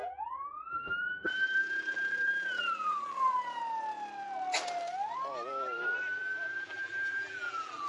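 Emergency vehicle siren wailing, its pitch slowly rising, holding and falling, twice over, with a sharp click about five seconds in.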